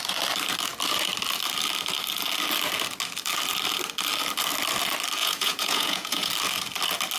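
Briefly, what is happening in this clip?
Crinkling and crackling handling noise: a few short bursts.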